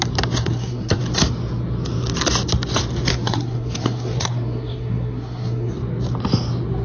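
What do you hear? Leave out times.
Paper crackling and rustling in short, irregular snaps as a hand-made paper dragon puppet is handled and flexed, over a steady low hum.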